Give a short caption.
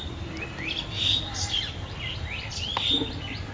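Birds chirping, with many short, quick rising chirps overlapping through the whole stretch over a steady low background rumble.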